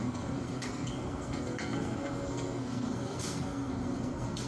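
Cutlery clinking against ceramic bowls and plates during a meal: about five sharp, separate clinks over a steady low murmur of room noise.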